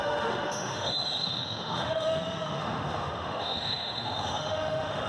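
Youth basketball game in a gym: a steady hum of crowd noise with a basketball bouncing, and high squeaks twice, about a second in and again near the four-second mark.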